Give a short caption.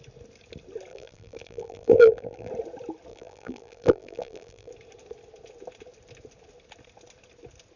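Sea water heard underwater by a submerged camera: muffled, irregular sloshing and surging with a faint steady hum.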